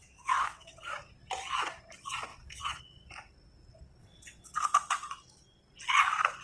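Biting into and chewing a block of carbonated ice close to the microphone: a run of crisp crunches about one a second, a pause near the middle, then more crunches near the end.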